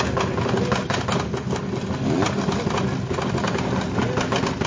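A vehicle engine running and revving, its pitch rising and falling, with rapid irregular crackling over it.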